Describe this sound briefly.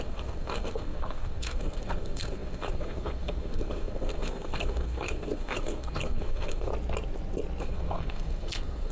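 Close-miked chewing of spicy tteokbokki: soft, chewy rice cakes and sauce worked in the mouth, heard as a dense run of quick wet clicks.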